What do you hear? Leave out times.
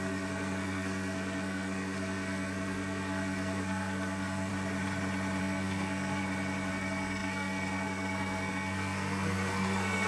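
Proxxon mini metal lathe running with an aluminium bar spinning in its chuck: a steady motor hum with a stack of evenly spaced tones.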